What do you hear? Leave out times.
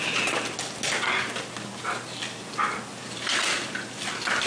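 Vertical blind slats clattering and knocking together as an animal pushes through them.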